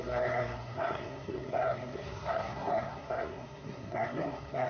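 A dog barking repeatedly, about eight short barks at an uneven pace, over a steady low hum.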